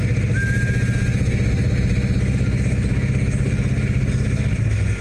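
Car engine running steadily while driving, its note dropping and quietening about four and a half seconds in as the throttle is eased off.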